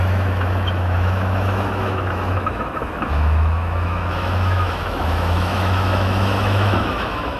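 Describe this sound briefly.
Diesel engines of Trago 25.5-ton dump trucks running while they tip their raised beds to unload rock and dirt, a low rumble that swells and drops off.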